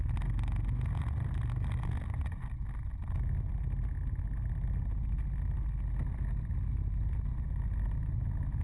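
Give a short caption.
ATV engine running steadily while riding along, heard on board as a continuous low rumble with small rises and dips in throttle.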